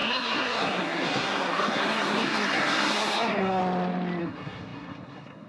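Rally car engine at full throttle, accelerating hard with its pitch climbing, then the pitch falls and the sound fades about three and a half seconds in as the car pulls away.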